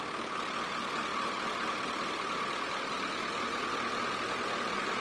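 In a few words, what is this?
engine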